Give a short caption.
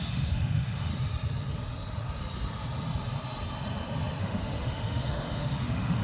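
Spirit of Australia 2 jet hydroplane's turbojet engine running at speed: a steady high whine over a deep rumble.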